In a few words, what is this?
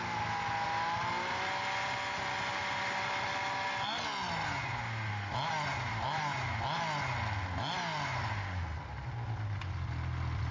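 snowmobile engine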